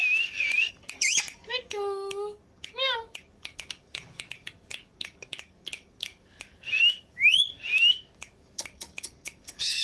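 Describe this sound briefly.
Indian ringneck parakeet calling: a string of short upward-bending chirps and whistles.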